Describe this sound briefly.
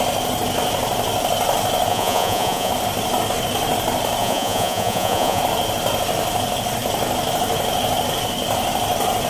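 Paint spray gun hissing steadily as it sprays metallic colour, fed by an air compressor running steadily under it.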